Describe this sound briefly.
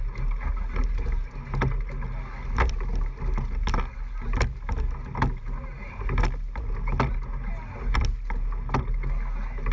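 A racing eight under way, heard from a camera low on its hull: water rushing past makes a heavy, steady rumble. Frequent sharp clicks and knocks run through it from the boat and oars working.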